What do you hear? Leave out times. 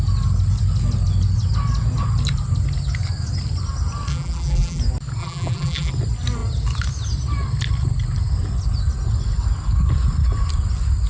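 Rural outdoor ambience with a steady low rumble and a steady high insect drone.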